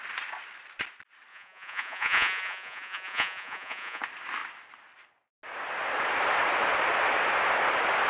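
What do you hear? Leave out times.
A black bear walking over dry leaves and rocks, with scattered rustles and a few sharp crunches.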